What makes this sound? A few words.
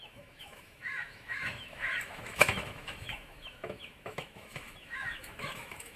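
birds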